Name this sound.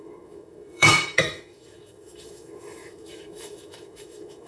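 spoon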